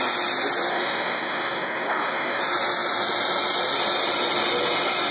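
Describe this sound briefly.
BOKO RS1V-E vertical milling machine running.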